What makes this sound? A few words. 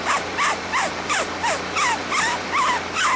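animal call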